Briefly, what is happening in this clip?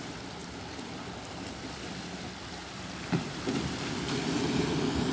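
Steady hiss of small waves washing onto a sand and pebble shore.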